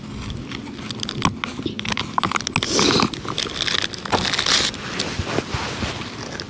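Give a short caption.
Crinkling and rustling of a silver foil-type biscuit packet being handled, in irregular scattered bursts with a few sharp crackles.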